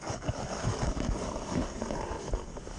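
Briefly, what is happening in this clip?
Irregular knocks and rustling as a handheld action camera rubs and bumps against a nylon ski jacket.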